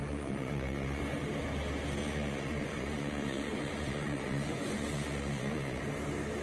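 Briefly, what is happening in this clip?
Lockheed Martin C-130J Super Hercules taxiing, its four Rolls-Royce AE 2100 turboprops turning six-bladed propellers in a steady, deep drone.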